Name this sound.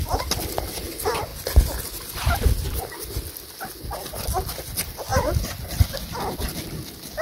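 puppy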